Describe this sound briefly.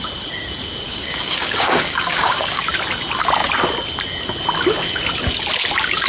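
Shallow stream water trickling and splashing as a hand scoop net is dipped, dragged and lifted through it.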